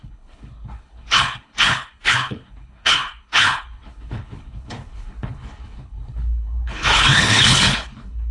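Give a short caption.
Cordless drill driving screws into the softwood door frame.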